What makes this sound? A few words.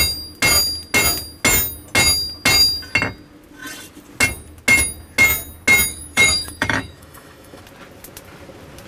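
hammer on anvil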